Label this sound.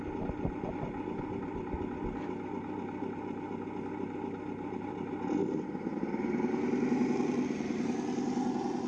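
model truck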